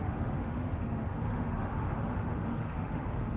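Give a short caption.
Double-stack container cars of a BNSF intermodal freight train rolling across a bridge.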